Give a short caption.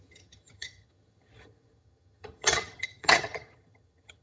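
A utility knife scoring and slicing through latigo leather along a steel straightedge, with faint scratchy strokes.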